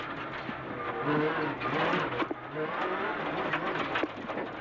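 Suzuki S1600 rally car's 1.6-litre four-cylinder engine, heard from inside the cabin, slowing hard for a tight right hairpin on gravel. The revs drop and rise again several times as the driver brakes and gets back on the throttle, over a steady tyre-and-gravel noise.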